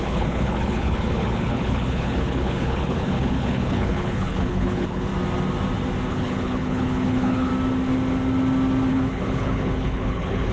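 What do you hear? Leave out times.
Detroit Diesel Series 50 diesel engine of a 1989 Gillig Phantom transit bus running as the bus drives. Its engine note shifts in pitch as speed changes, with a faint high whine rising and falling.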